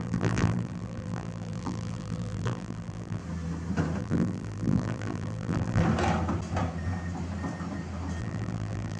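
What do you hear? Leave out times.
Komatsu PC210-10 excavator's diesel engine running steadily while the machine digs, with the bucket scraping and knocking on dirt and stones several times.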